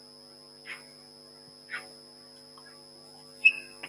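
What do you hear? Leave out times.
Steady electrical mains hum with a faint high whine, over which chalk works on a blackboard.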